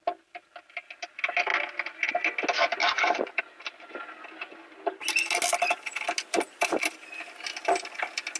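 Screwdriver driving screws into a DVD player's sheet-steel cover: faint, irregular metallic clicking and scraping as the screws turn and the case is handled.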